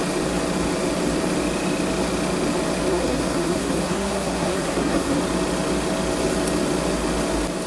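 Steady hiss and low electrical hum of room background noise, unchanging throughout.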